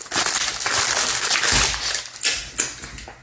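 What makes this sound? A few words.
paper wrapper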